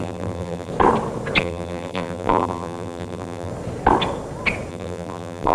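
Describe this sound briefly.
Tennis rally on a hard court: a ball struck back and forth by racquets.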